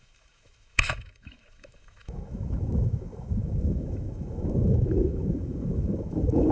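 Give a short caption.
Underwater speargun shot.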